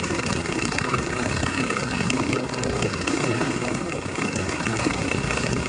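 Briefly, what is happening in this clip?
Riding rice transplanter's engine running steadily as the machine plants seedlings.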